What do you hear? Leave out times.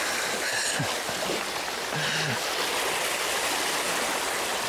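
Small waves washing and lapping over the rocks at the water's edge, a steady rush of water that swells and fades.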